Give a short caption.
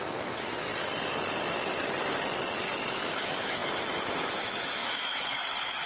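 Electric drill spinning a small brush against the plastic neck of a Corvette C4 coolant reservoir, scouring the surface clean for epoxy.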